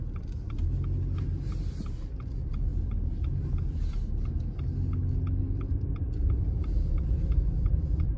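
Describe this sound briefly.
Car driving along a snow-covered street, heard from inside the car.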